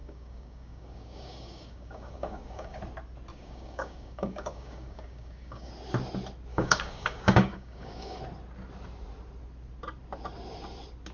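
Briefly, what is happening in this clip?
Plastic case of an ASUS ROG Rapture GT-AX11000 router being pried apart with a thin flathead screwdriver: scattered scraping and handling noise with sharp clicks as the snap clips pop loose.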